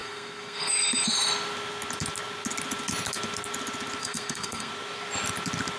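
Typing on a computer keyboard: irregular key clicks as text is entered, with a short louder noise about a second in. A faint steady hum sits underneath.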